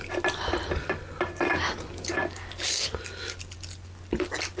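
Close-miked eating: wet chewing and mouth clicks as pieces of fried prawn and octopus are bitten and chewed, with light clinks against a dish. A brief crackly sound comes about three seconds in.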